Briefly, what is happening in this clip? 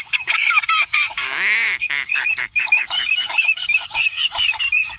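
A flock of waterfowl calling overhead: a dense, continuous chorus of short, repeated honking calls.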